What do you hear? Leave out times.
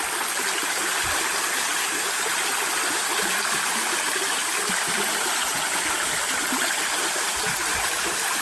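Mountain valley stream flowing, a steady, unbroken rush of water.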